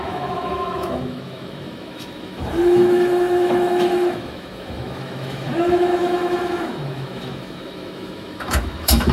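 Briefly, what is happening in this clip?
Spinner PD CNC lathe moving its axes.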